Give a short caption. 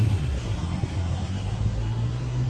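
Street traffic.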